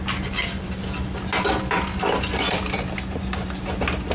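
Thin sheet-metal reflector pan of an air fryer knocking and clinking against the metal housing as it is worked into place, in a scattering of sharp, irregular taps.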